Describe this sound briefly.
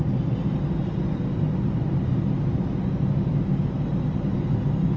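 Steady low hum and rumble of an R142 subway car, heard from inside the car.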